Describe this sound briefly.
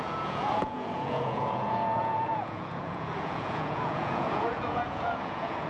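Bomber-class stock car engines running at moderate, uneven speed around the track, under a steady murmur of grandstand spectators talking.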